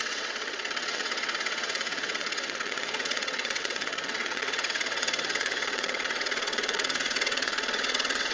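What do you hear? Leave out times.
AS350 Écureuil single-engine turbine helicopter running, a steady loud engine and rotor sound.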